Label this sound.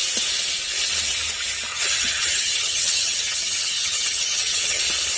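frying fish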